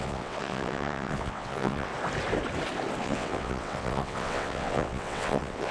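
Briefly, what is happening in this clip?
Rushing whitewater of a class II river rapid, with frequent splashes around the kayak and wind buffeting the microphone.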